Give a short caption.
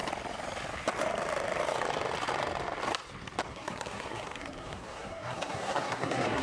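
Skateboard wheels rolling over brick paving with a continuous gritty rumble, broken by several sharp wooden clacks of the board as tricks are popped and landed.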